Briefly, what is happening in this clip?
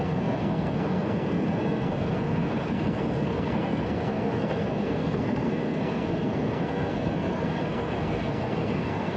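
Covered hopper cars of a freight grain train rolling steadily past, a continuous rumble and clatter of steel wheels on the rails.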